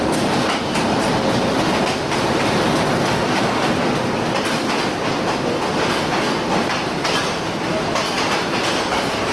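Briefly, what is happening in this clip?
A passenger train clatters along a station platform, its wheels clicking over the rail joints.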